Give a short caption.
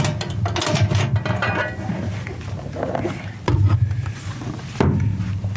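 Office sounds: a run of irregular clicks, taps and sharp knocks from office objects being handled, over a steady low hum.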